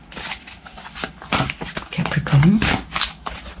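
A deck of tarot cards being shuffled by hand, giving an irregular run of short papery riffles and slides. A brief murmured voice sound comes about two and a half seconds in.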